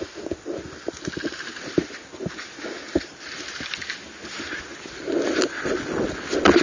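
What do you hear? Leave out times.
Airsoft gunfire.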